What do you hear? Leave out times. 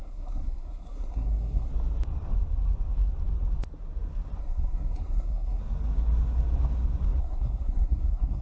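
Toyota being driven, heard from inside the cabin: engine and road noise running low and steady, with the engine pitch rising a couple of times as it picks up speed.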